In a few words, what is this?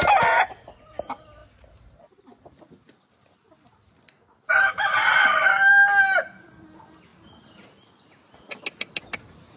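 rooster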